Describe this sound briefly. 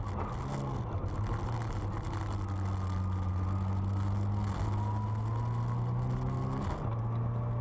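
Rally car's engine at full stage speed, heard inside the cabin.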